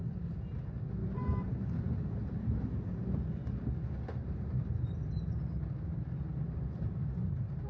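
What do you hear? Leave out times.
Road traffic: a steady low rumble of car engines.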